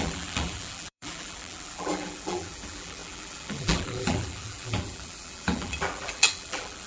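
Chicken curry sizzling in a stone-coated pot while a wooden spoon stirs and scrapes through it, with scattered knocks of the spoon against the pot; the sharpest click comes near the end. The sound cuts out for a moment about half a second in.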